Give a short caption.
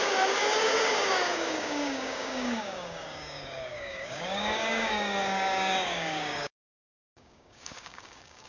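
Four 70 mm eleven-blade electric ducted fans whine, their pitch rising and falling as the throttle is worked.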